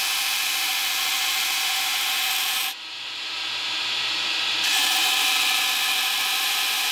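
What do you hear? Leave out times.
Belt grinder grinding the outline of a thin steel knife blank pressed edge-on against the running abrasive belt. The steady rasp of steel on the belt sits over the grinder's whine, and it eases off a few times when the blade is lifted away.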